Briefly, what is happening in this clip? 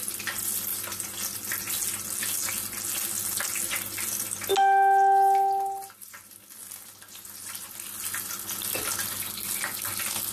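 Battered apple rings deep-frying in a pan of hot oil: a steady crackling sizzle.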